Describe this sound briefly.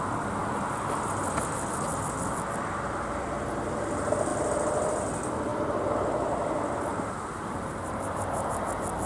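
Level crossing's classic electric warning bell (AŽD 71 type installation) ringing steadily while the crossing is closed for an approaching train. Short runs of fast, high insect chirping come and go over it.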